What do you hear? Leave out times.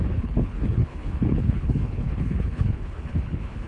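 Kitchen tap water running into a stainless-steel sink while a makeup brush is rinsed and squeezed under the stream: a steady, low, uneven rush of water.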